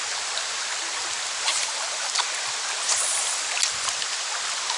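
Shallow river running over stones in a riffle, a steady rushing. A single sharp click a little under four seconds in is the loudest sound, with a few faint ticks before it.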